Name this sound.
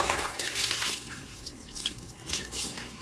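pouring water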